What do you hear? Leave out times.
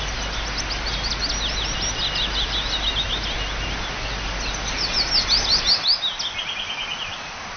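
Willow warbler singing.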